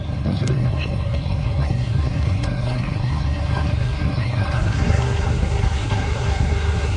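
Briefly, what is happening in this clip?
Water splashing and churning in a fish tank as many fish crowd the surface to be fed, over a steady low machine hum.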